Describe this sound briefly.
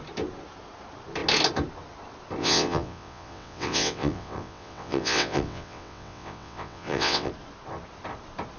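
Ratchet spanner clicking in short bursts of strokes as bolts through a van's back door are tightened.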